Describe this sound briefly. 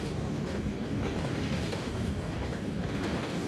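Freight train passing close by, its hopper cars rolling by with steady wheel rumble and clatter over the rails.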